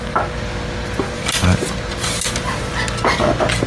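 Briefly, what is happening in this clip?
Scattered light clicks and knocks of a fishing rod and a rod-holder bracket being handled.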